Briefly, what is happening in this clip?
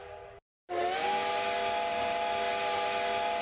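Five-chime steam whistle of the JNR C57-1 steam locomotive blowing about seven blasts, several tones sounding together as one chord over steam hiss.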